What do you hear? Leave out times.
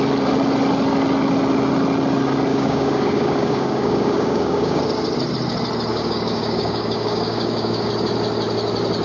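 Helicopter engine and rotor drone heard from inside the cabin as it sets down on a floating pontoon helipad.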